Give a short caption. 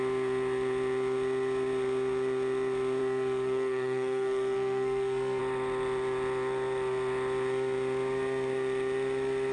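40cc gas engine of a giant-scale RC plane heard from a camera on board, close up.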